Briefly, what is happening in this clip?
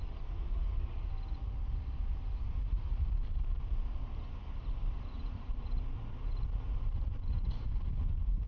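LIRR DM30AC dual-mode diesel locomotive pulling a train away from the station, its diesel engine working hard with a heavy low rumble.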